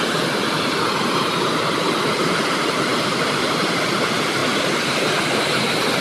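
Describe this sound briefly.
A river in flood pouring over a concrete weir: a steady rush of falling, churning water.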